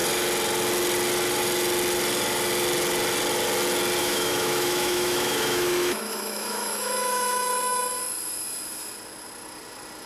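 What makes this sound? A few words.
wood lathe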